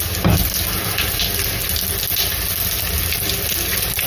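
Chickpea-flour batter frying in olive oil in a pan, sizzling with scattered small crackles as it starts to cook. One dull knock about half a second in.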